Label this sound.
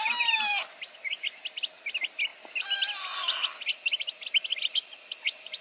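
kitten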